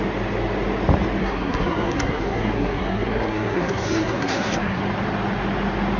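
Steady room hum from an air conditioner, with a soft knock about a second in and light clicks around four seconds as plastic lids come off paper coffee cups and the cups are set down on a desk.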